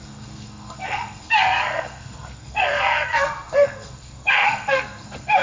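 A pack of beagles baying on a rabbit's track, several hounds giving tongue in repeated bursts with their voices overlapping, coming more often and louder in the second half.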